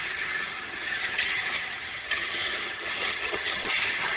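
Muffled ice-rink sound: a steady hiss with a few sharp knocks from play on the ice, the loudest about four seconds in.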